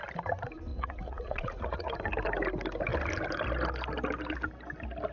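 Underwater bubbles gurgling and water rushing past an action camera, with many small clicks and crackles.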